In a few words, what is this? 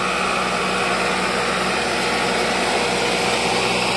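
tractor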